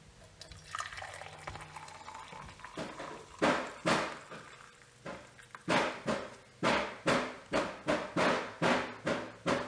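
Coffee pouring from a French press into a tumbler, a steady stream whose pitch rises slowly as the cup fills. In the second half the pour breaks into rhythmic glugs, about two or three a second.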